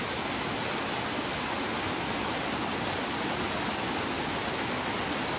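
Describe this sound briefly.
Rain-swollen, muddy river near flood level rushing over rocks.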